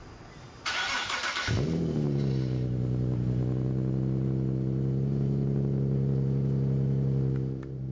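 Nissan 370Z NISMO's 3.7-litre V6 being started through a newly installed ISR single-exit exhaust and Y-pipe: about a second of starter cranking, then the engine catches with a brief flare of revs and settles into a steady, loud high idle. Just past seven seconds in, the idle drops to a lower, quieter note.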